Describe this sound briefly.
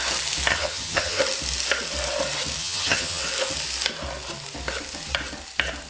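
Diced red pepper and onion sizzling as they fry in a little vegetable oil in a non-stick frying pan. A utensil and the chopping board scrape and tap against the pan.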